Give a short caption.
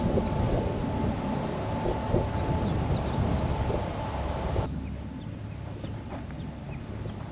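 Wind noise on the microphone in an open field.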